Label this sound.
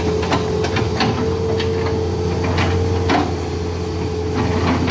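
excavator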